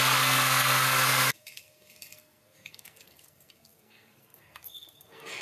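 Electric mixer grinder running at full speed as it grinds soaked dosa batter smooth. It cuts off suddenly a little over a second in, followed by faint clicks and the soft sound of the thick batter being poured into a steel bowl near the end.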